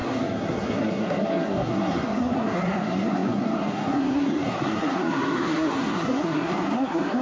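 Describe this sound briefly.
Compact speedcar engines racing as a pack on a dirt oval. Several engine notes overlap, each rising and falling as the cars accelerate down the straights and back off into the turns.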